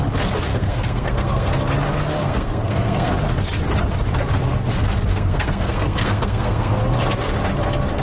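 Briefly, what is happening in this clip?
Mitsubishi Lancer Evolution rally car's turbocharged four-cylinder engine, heard from inside the cabin at full stage pace. The revs rise and fall repeatedly through gear changes and corners, with gravel clattering against the underside.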